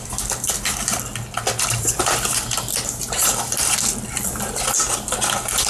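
Irregular small clicks and crackles of a crab shell being picked apart by hand while eating, with one sharper crack about four and a half seconds in.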